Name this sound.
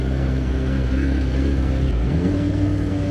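motorcycle engine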